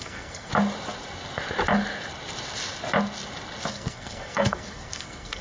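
Walking footsteps with a knock or thud about once a second while a heavy wood-and-metal lumber mill part is carried.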